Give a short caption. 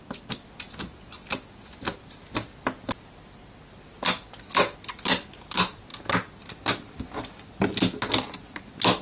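Clear slime squeezed and folded by hand, giving sharp wet clicks and pops.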